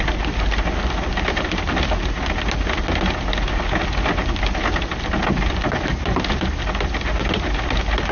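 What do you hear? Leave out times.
Light rain dripping onto a car windshield: single drops tap the glass at irregular moments, some louder than others, with a low steady rumble underneath.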